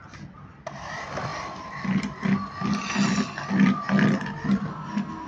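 Electric mixer switched on about half a second in. Its motor whines steadily while the beaters churn thick butter, sugar and egg batter, with repeated low thuds from the beaters working the mixture.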